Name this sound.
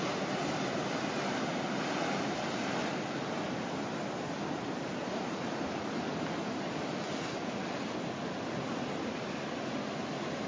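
ocean waves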